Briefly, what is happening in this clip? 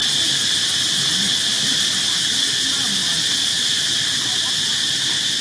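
Steady, high-pitched drone of an insect chorus holding one pitch, with a few faint short chirps over it.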